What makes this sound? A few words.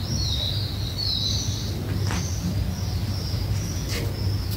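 bird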